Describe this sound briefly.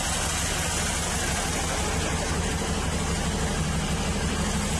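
Moto Guzzi motorcycle's transverse V-twin engine idling steadily.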